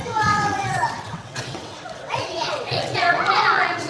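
Young children's high voices calling out and chattering, with one falling call near the start and a rising one about three seconds in.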